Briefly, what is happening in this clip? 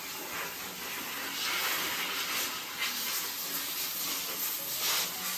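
High-velocity pet dryer blowing air through its hose nozzle onto a damp Labrador retriever's coat: a loud, steady hiss that swells and falls several times as the nozzle moves over the fur.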